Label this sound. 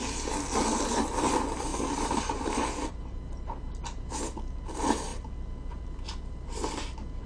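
noodle slurping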